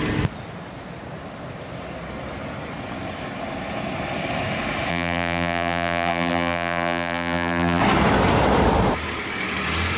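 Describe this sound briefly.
Dacia Duster SUV with a 1.2 TCe mild-hybrid petrol engine driving slowly over a rutted dirt track: a steady engine hum with irregular clicks and knocks from the tyres and suspension. Later, a rushing engine-and-tyre noise swells to its loudest and cuts off suddenly.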